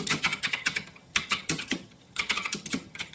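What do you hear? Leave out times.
Typing at normal speed on a Gigaware K28 mechanical keyboard with clicky blue switches: rapid key clicks in runs, broken by short pauses.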